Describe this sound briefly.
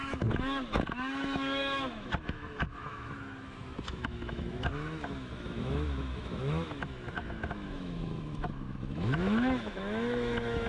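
Polaris snowmobile engine under a rider's throttle.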